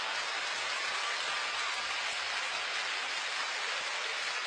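Large audience applauding steadily after a stand-up punchline.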